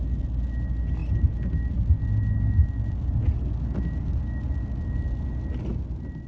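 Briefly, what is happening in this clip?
Road and engine noise inside a car cruising at motorway speed: a steady low rumble.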